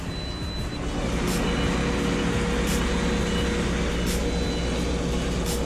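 Semi-truck's diesel engine running steadily, with a sharp click about every second and a half and short faint high beeps now and then.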